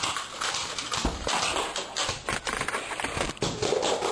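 Rapid, irregular clattering of sharp clicks and knocks.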